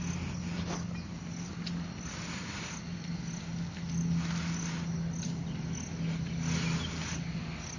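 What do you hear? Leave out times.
Insects trilling steadily at a high pitch.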